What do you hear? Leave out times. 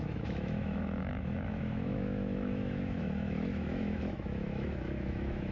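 Honda CRF150RB dirt bike's four-stroke single-cylinder engine, heard on board while riding, its pitch rising and falling with the throttle, with a few sharp ticks along the way.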